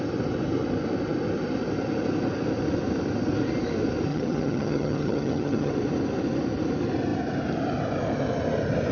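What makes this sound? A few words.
stove burner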